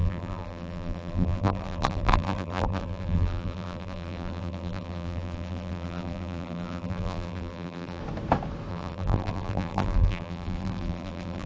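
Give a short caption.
Hands fastening a cable tie around a wire bundle on a wall bracket: small clicks and handling knocks.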